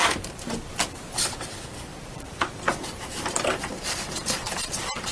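Three sharp clicks near the start, then faint scattered ticks: a small bolt and nut being fitted and snugged up with a small hand tool at the rudder of a foam RC plane.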